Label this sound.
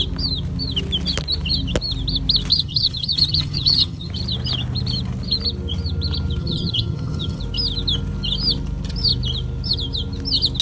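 chick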